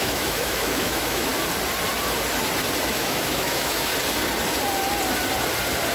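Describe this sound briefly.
Water splashing and pouring steadily from the scoops of a turning wooden water-lifting wheel.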